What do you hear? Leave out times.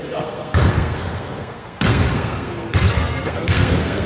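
A basketball bouncing again and again on a hardwood court, each bounce echoing in a large gym, with voices talking over it.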